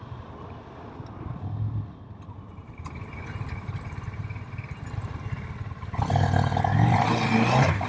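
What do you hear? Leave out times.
Kawasaki motorcycle engine running through city traffic, a steady hum with low engine tones.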